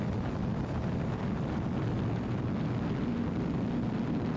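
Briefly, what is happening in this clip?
Wind rushing over the microphone at riding speed, with the 2019 Suzuki GSX-R750's inline-four engine running underneath.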